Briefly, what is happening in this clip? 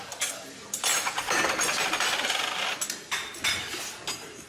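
Metal spoons clinking and scraping against small soup bowls: scattered sharp clinks.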